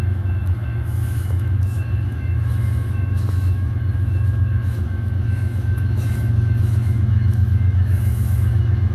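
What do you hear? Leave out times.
BNSF GE ES44AC diesel locomotives approaching, a deep engine rumble that grows steadily louder as they near.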